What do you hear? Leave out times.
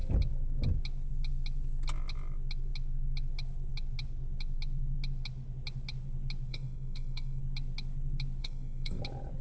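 Car engine idling, heard from inside the cabin, with a steady low hum and a fast, even ticking.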